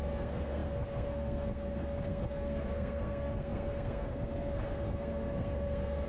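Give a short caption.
Freight train running along the line: a steady low rumble of wheels and rails with a constant high whine held throughout.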